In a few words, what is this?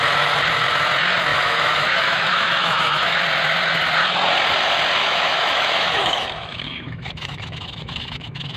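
angle grinder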